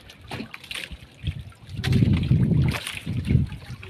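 Sea water lapping and sloshing against the hull of a small outrigger boat, louder from about halfway through.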